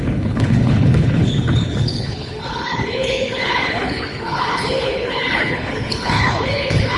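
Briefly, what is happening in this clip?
A basketball dribbling on a hardwood gym floor among the indistinct shouts of players and spectators, all echoing in a large hall.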